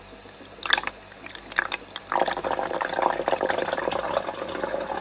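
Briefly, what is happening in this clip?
Water poured from a jar into a fish tank in several splashing pours with short pauses between.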